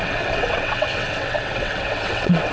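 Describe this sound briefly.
Front crawl heard underwater through a camera's waterproof housing.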